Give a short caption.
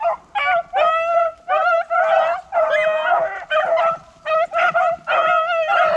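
A pack of beagles baying and yelping while running a rabbit.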